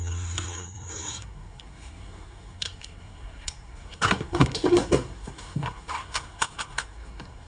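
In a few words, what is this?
cordless drill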